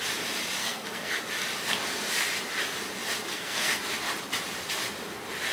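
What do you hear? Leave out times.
A paper towel wiping over oiled skin of an underarm, taking off leftover wax after waxing. It makes a series of soft, irregular rustling strokes.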